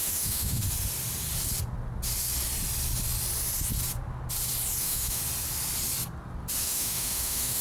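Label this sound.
spray gun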